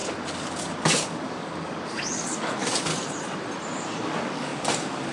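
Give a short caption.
Japanese macaques giving short, high, arching shrieks several times.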